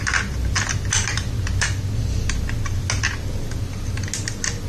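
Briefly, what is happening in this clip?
Irregular small clicks and taps from a 1:32 diecast Mahindra Bolero toy car being handled, its opening doors and bonnet clicking on their hinges and plastic parts tapping against the fingers.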